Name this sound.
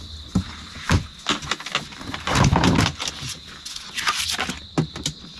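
folding table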